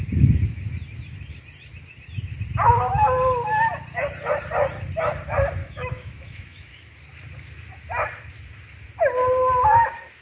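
Hunting dog baying in drawn-out howls: a run of calls about two and a half seconds in, then two more, one of them held. The dog is baying on a paca's trail.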